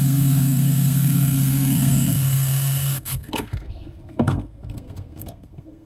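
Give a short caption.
Red cordless power tool running steadily on a fastener in a Sea-Doo engine bay.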